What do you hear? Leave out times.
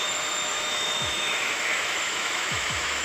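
Cumi CPAG 4 1200 W angle grinder running unloaded at full speed with a steady, even whine. This is a test run after an armature repair, and the grinder runs at proper speed without slowing down.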